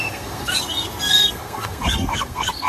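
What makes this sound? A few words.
gull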